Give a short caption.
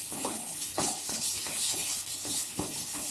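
Paneer cubes sizzling in oil and ghee in a nonstick frying pan while they are stirred and turned, with frequent light knocks and scrapes against the pan.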